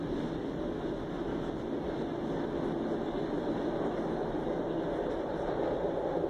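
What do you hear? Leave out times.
Buenos Aires Subte Line C subway train heard from inside the carriage, running through the tunnel with a loud, steady rumble of wheels on rails.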